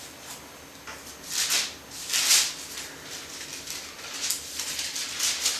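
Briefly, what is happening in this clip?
Thin Bible pages being turned and leafed through by hand: a few soft rustling swishes.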